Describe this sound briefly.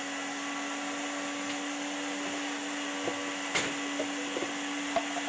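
Electric kitchen blender running loud and steady for the whole stretch.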